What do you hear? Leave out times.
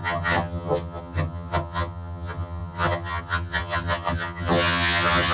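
Scattered metal clicks from hose clamp pliers working a spring clamp on the bottom radiator hose.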